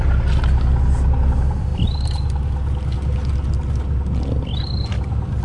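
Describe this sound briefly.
A steady low engine drone, loud and unbroken.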